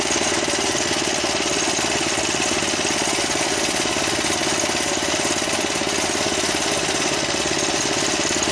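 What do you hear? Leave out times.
Loncin petrol engine of a petrol-electric miniature railway locomotive running steadily as the train travels.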